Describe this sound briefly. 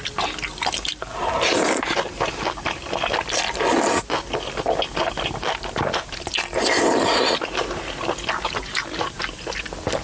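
A person slurping wide, slippery liangpi noodles coated in chili oil.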